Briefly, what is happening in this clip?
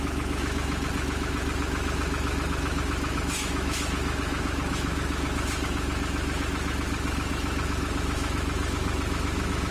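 An engine running steadily at idle, at a constant speed.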